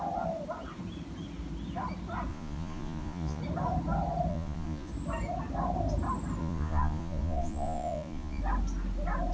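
Several wild birds chirping and calling in short, repeated notes, with a few thin high notes among them. Under the birdsong runs a steady low hum and rumble that grows stronger in the second half.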